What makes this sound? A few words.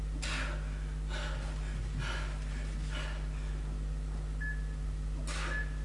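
breathing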